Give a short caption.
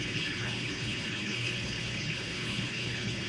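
Steady low hum with an even hiss, unchanging throughout: a running appliance or motor.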